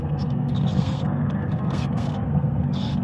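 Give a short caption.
A steady low motor hum, like an engine running nearby, with short rustles and scrapes of orchid stems and roots being handled and pulled apart.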